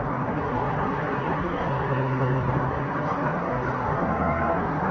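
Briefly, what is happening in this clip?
Steady outdoor background rumble and hiss.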